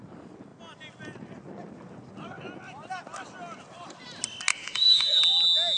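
A referee's whistle blown once near the end: one loud, steady, shrill note held for about a second and a half, just after a few sharp clicks. Players' voices shout before it.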